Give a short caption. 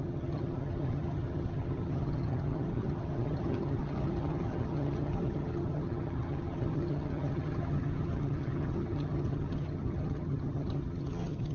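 Ford Mustang driving on a dirt road.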